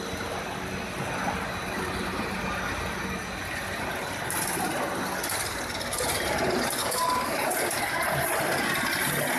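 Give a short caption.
Snack food processing line machinery running with a steady mechanical hum.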